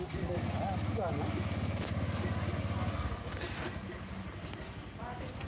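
A motorcycle engine runs close by with a low, rapid putter for about three seconds, then fades away. A single sharp click sounds about one and a half seconds in.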